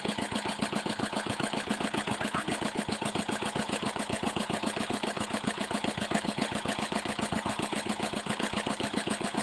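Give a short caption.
Small single-cylinder air-cooled diesel engine running at a steady speed, its firing beats coming evenly with no surging.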